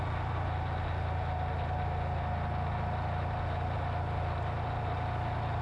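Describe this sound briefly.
Can-Am Renegade ATV's V-twin engine running steadily under way on a gravel road.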